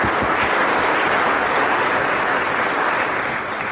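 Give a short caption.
Audience applauding.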